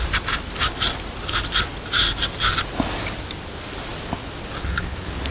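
A knife blade scraping the skin off a lotus root in a quick run of short strokes, about four a second, for roughly three seconds, then only a few faint clicks.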